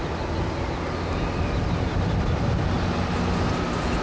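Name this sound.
diesel locomotive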